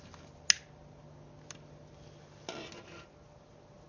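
A long-nosed utility lighter clicking as it lights a small alcohol burner: one sharp click under a second in, then a much fainter click about a second later, over a low steady hum.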